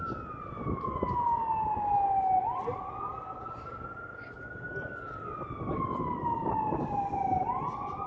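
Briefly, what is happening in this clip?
Emergency vehicle siren on a slow wail.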